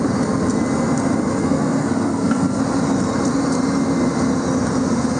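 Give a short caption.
Heavy diesel engine of a grapple-saw log-handling machine running steadily under hydraulic work, with a few sharp knocks and cracks of logs and branches being handled by the grapples.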